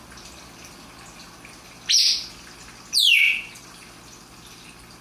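African grey parrot giving two loud, sharp calls about a second apart, the second a quick falling whistle.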